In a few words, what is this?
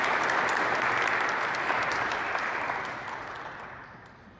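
applause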